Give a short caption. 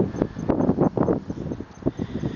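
Footsteps crunching through dry leaves and brush, with pine branches rubbing past: an irregular run of crunches and scuffs.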